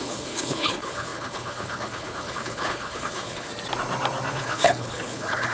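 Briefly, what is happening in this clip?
Boxer mother dog panting rapidly just after whelping.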